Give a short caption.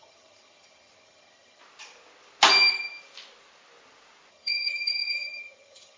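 Siemens iSensoric WM12N2K7GR washing machine.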